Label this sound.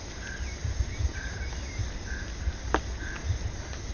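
cicada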